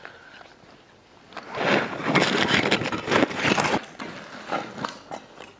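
Scraping and rustling of clothes and shoes against granite and grit as a person slides down to sit between boulders. It is loudest for about two seconds in the middle, followed by a few light knocks.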